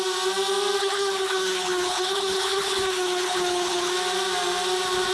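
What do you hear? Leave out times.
Electric motors of a ZMR250 FPV racing quadcopter whining. The pitch wavers up and down as the quad comes in to land.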